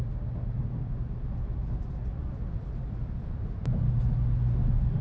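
Cabin running noise of an N700S Shinkansen just departing at low speed: a steady low rumble and hum. A single sharp click comes about four seconds in, after which the rumble is louder.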